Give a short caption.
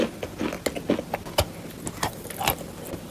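A person biting and chewing a chunk of white eating chalk.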